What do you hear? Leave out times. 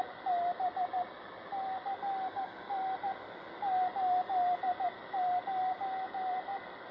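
Marc NR-52F1 Pathfinder shortwave receiver's speaker playing a keyed Morse code tone over steady band hiss.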